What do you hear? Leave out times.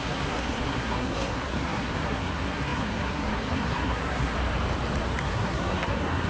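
Steady vehicle rumble with a constant hiss over it, unchanging throughout.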